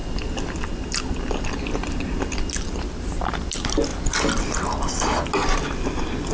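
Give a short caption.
Chewing and mouth sounds of a person eating a soft egg omelette in green chili sauce. Many short, irregular clicks.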